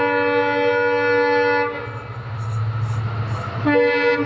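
Indian Railways diesel locomotive sounding its horn as it approaches at speed: one long chord that cuts off about two seconds in, then a short second blast near the end, with the train's low running rumble in between.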